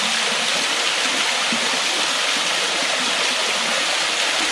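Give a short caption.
Small stream waterfall splashing steadily down stepped rock ledges into a pool: an even, unbroken hiss of falling water, bright and with very little low rumble.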